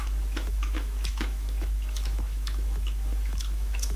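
A person chewing a bite of a chocolate-coated dairy-free Magnum Classic ice cream bar: irregular clicking mouth sounds, a few a second, over a steady low hum.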